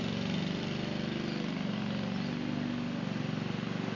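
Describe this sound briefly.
Walk-behind rotary lawn mower's small engine running steadily under load as it is pushed across the grass, cutting.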